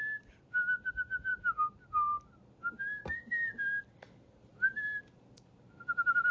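A woman whistling through pursed lips: a string of short, high whistled phrases with pauses between them. Some notes glide up and down, and a few held notes warble quickly.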